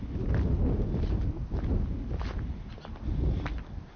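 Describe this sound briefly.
Footsteps walking along a stone and gravel path, an uneven series of short scuffing steps.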